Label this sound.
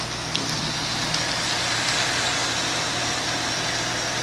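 model train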